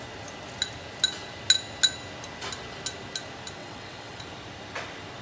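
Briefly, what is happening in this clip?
A ceramic bowl clinking as chopped asparagus is tipped and tapped out of it into a stainless steel soup pot.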